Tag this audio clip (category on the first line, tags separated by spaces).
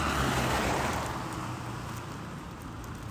Sound effects > Vehicles
car field-recording tampere